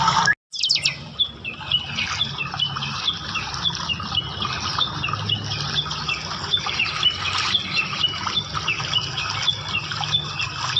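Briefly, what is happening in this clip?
Small birds chirping over a steady rushing, water-like background.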